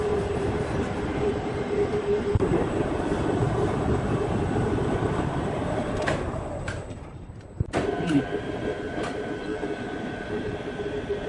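Overhead crane running as it carries a suspended slab: a steady mechanical rumble with a hum, like a machine travelling on rails. It drops away for about a second past the middle, then comes back with a higher whine added.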